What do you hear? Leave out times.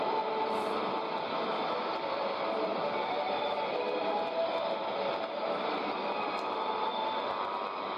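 Korean-language speech from the Voice of Wilderness shortwave AM broadcast on 7375 kHz, heard through a Sony ICF-2001D receiver's speaker over steady static.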